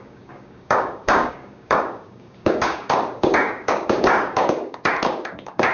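A slow clap: single hand claps about a second apart at first, then quickening from about two and a half seconds in as the group of men joins in.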